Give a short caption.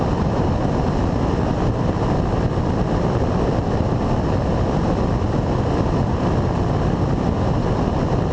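Titan Tornado II light aircraft's engine and propeller running steadily in flight, heard from a wing-mounted GoPro with a dense rush of air over the microphone. A thin, steady high whine sits above the noise.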